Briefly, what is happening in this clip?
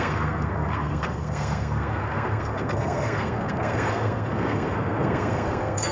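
Artillery bombardment.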